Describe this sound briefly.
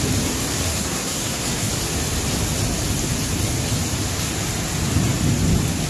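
Heavy rain falling steadily, a constant hiss.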